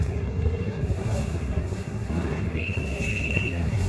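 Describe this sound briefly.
A houseboat's engine running steadily, a low even rumble.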